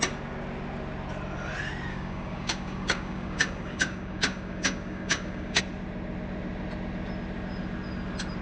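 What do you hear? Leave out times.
Heavy tow truck's engine idling steadily, with repeated sharp metallic clicks coming and going throughout, in clusters, from the winch cable and rigging being worked.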